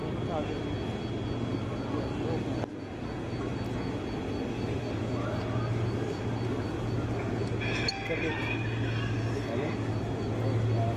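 Large multirotor camera drone hovering low, its rotors giving a steady low hum.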